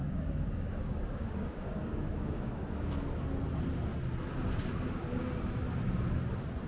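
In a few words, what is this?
street traffic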